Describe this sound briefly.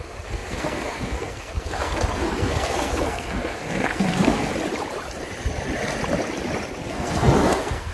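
Small wind-driven waves lapping and sloshing against a rocky lakeshore.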